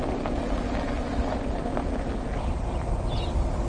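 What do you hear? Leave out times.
Outdoor bush ambience: a steady low rumble.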